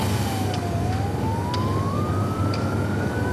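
A faint, distant siren-like wail: one pure tone sliding down in pitch, then slowly climbing back up, over a low steady hum. A few faint ticks fall in between.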